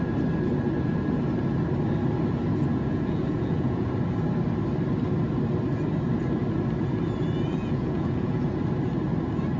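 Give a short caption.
Jet airliner engines running steadily at taxi power, heard inside the passenger cabin: a constant rumble with a faint steady whine as the plane taxis on the ground.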